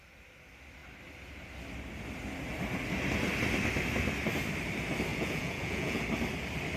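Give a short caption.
Freight train hauled by an EH500 electric locomotive passing at high speed.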